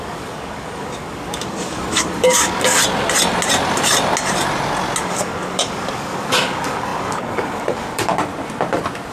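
Spatula scraping and knocking against a stainless steel bowl as thick tteokbokki sauce is emptied out of it into a steel tray. There is a busy run of short clatters and scrapes, with a quick cluster of knocks near the end.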